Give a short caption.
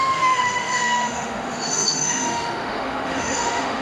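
Steam locomotive tender and coupled diesel locomotive rolling slowly on the rails, their wheels giving a high metallic squeal over a low rumble.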